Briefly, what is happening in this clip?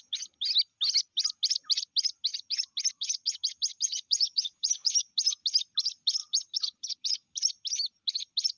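White-breasted waterhen (ruak-ruak) chick peeping.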